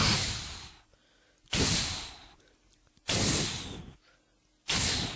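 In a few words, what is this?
whoosh effect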